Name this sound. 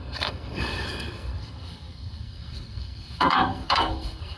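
metal tapping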